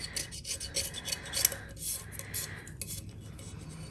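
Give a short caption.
Small pieces of cured epoxy being scratched off the inside rim of a stainless steel tumbler: a steady run of short scrapes and ticks.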